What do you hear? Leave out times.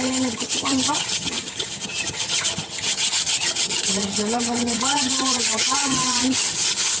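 Bare hand scrubbing a soot-caked cooking pot with wet gritty paste: a fast, even, gritty rasping of rubbing strokes, with a few brief pauses. The soot is being scoured off the pot without a scouring pad.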